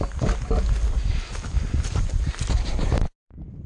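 Footsteps crunching on a dirt and gravel track, irregular knocks over a steady rumble of wind on the camera microphone. The sound cuts off abruptly about three seconds in.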